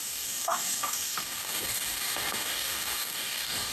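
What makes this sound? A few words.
frying food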